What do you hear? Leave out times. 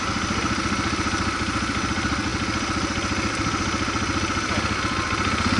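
Suzuki DR650's single-cylinder four-stroke engine running at low speed, heard through a helmet-mounted camera, steady with a few brief swells.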